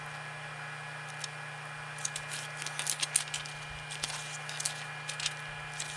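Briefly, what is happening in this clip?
Sheets of diamond-painting release paper and canvas cover film being handled, rustling and crackling in short irregular bursts as they are peeled back and laid on the sticky canvas, over a steady hum.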